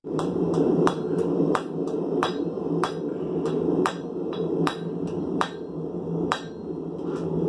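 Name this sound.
hammer on anvil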